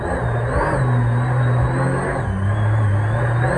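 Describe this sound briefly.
Supercharged mini jet boat engine running hard under heavy throttle as the boat pushes up through whitewater rapids. Its revs rise and fall, and a high whine glides up and down with it, over the constant rush and splash of white water.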